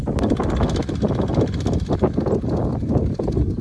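Single-cylinder diesel engine of a Kubota two-wheel walking tractor chugging with a rapid, uneven knock as it pulls a loaded rice trailer through a muddy paddy.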